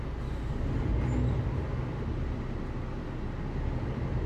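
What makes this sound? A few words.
bus engine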